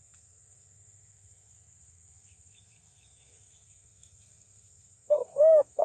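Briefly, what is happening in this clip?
Spotted dove cooing: three phrases, each a short first note, two longer coos and a clipped last note.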